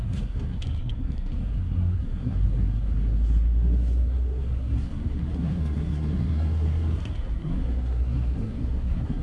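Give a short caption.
1969 Reliant Regal three-wheeler running on the road, heard from inside the car: a steady low engine drone with road rumble that swells a couple of times.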